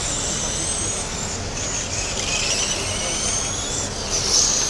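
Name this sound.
RC car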